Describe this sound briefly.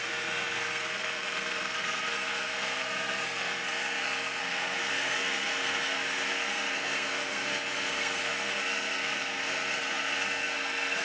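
Onboard sound of an Audi R18 e-tron quattro's V6 turbodiesel running under load at speed, its note mostly steady with gentle dips and rises in pitch, over a constant hiss.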